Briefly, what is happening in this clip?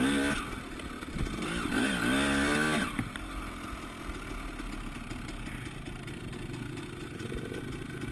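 KTM 300 EXC two-stroke enduro motorcycle engine revving in short bursts.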